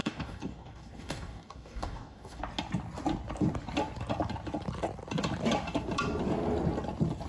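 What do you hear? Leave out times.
Two beagles eating from raised bowls with stainless steel liners: irregular crunching and clinking of food against the metal.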